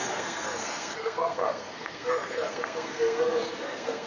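Electric RC dirt oval cars racing on a dirt track: high-pitched electric motor whine over a steady noise of tyres on dirt, with faint voices in the background.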